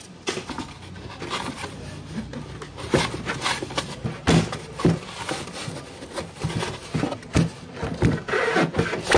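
Hands handling a plastic joint-rolling device: quiet rubbing and scraping, with a sharp knock about halfway through and a louder knock near the end.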